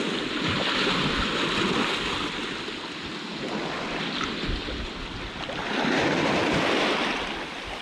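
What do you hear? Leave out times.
Small waves washing onto a shallow shore.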